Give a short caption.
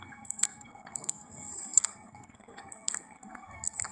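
Wet chewing and lip-smacking of someone eating.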